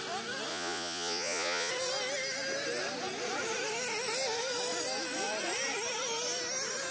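Several small radio-controlled off-road cars running around a dirt track, their high-revving motors rising and falling in pitch over one another as the throttles are worked.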